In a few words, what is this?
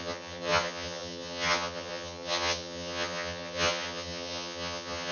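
plastic wrap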